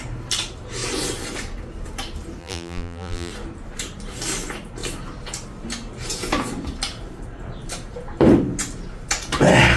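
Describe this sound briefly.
Close-miked eating of curry and rice by hand: wet chewing and mouth smacks, with fingers working food on steel plates.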